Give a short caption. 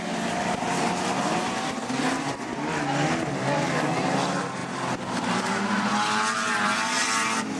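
Engines of several touring cars over 1600 cc racing on a dirt autocross track, revving hard with the pitch climbing and dropping again and again as the drivers shift and lift.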